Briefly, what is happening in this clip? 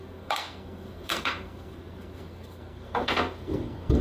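A series of sharp hard clicks and taps, a wooden mallet knocking on a plastic chocolate bar mold.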